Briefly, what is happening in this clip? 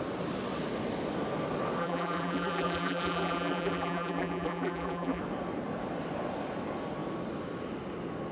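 Four JetsMunt M166 model jet turbines on a 1/13-scale RC Airbus A380 running at taxi power as it rolls along the runway: a steady rush with a thin whine that fades as the aircraft moves away.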